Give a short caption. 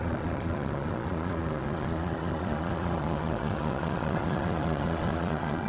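Volvo FM450 tractor unit's 13-litre six-cylinder diesel engine idling steadily.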